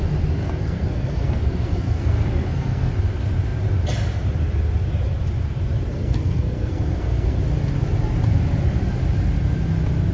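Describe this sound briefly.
Steady low rumble, with a tennis ball struck by a racket.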